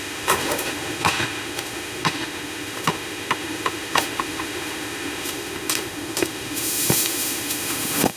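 A basketball hitting the hoop and bouncing on an asphalt driveway: a string of sharp, irregularly spaced knocks, with one loud knock about eight seconds in.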